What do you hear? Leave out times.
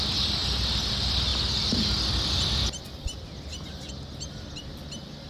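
Outdoor lakeside ambience: a steady high-pitched hiss over a low rumble, with a few short bird calls.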